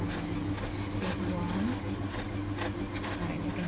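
Stand mixer motor running with its dough hook kneading bread dough: a steady hum whose pitch dips and rises again as the hook drags through the stiff dough, with scattered light knocks.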